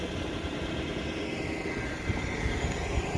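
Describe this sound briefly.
Outdoor street background with a steady low rumble.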